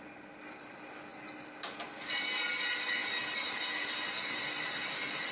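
A click as the hopper gate of a Fuji Royal Discovery drum coffee roaster opens, then green coffee beans charge into the hot rotating drum and rattle steadily as they tumble, over the low hum of the drum motor.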